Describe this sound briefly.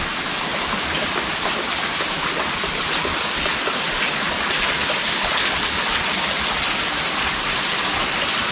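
Steady hiss of rain falling.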